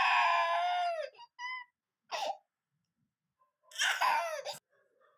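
A toddler crying: a long high-pitched wail, a short sob about two seconds in, and another wail about three and a half seconds in.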